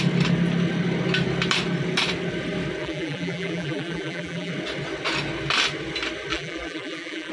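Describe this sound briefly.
Steel knife blanks clinking and scraping on a steel workbench as they are moved and laid in a row, about ten short metallic knocks. A steady machine hum runs underneath.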